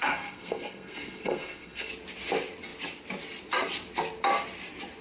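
Wooden spatula stirring basmati rice in a stainless steel pressure cooker, knocking and scraping against the pot's steel side in irregular sharp clicks, about one a second.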